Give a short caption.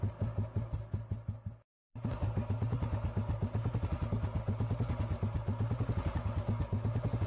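Old Royal Enfield Bullet single-cylinder engine idling through its silencer with an even, slow exhaust beat.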